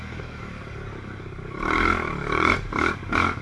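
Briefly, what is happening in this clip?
Racing ATV engine revving up and down with the throttle, its pitch rising and falling again and again, with knocks and clatter from the machine over rough ground.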